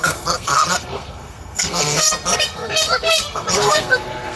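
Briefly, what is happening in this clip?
Canada geese honking, many short calls repeated and overlapping throughout.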